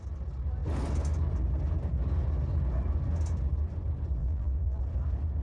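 Loud, steady low rumble of a vehicle or machine in motion. It swells over the first second and then holds, with a brief hissing clatter about a second in.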